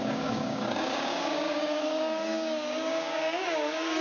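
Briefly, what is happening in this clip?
Two inline-four superbike engines, a BMW S1000RR and a Suzuki GSX-R 1000, accelerating hard down a drag strip at high revs.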